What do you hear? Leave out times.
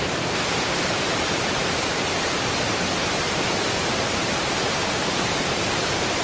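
Shiraito Falls, hundreds of thin waterfalls spilling down a 20 m curved cliff: a steady, even rush of falling water.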